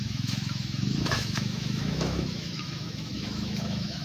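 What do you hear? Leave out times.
Bamboo poles knocking and clicking as they are handled and set against a bamboo frame, over a steady low hum.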